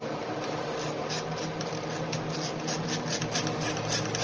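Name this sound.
ratchet wrench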